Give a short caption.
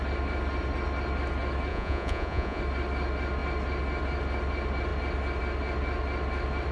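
Diesel train engine idling steadily: a constant hum with several held tones over a deep rumble.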